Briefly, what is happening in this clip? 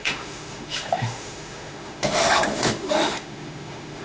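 Metal ladle knocking and scraping against a soup pot as cassava soup is ladled out, in scattered clinks and short noisy spells.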